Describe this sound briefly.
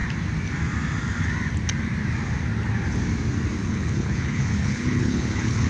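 Crows cawing among the trees over a steady low rumble.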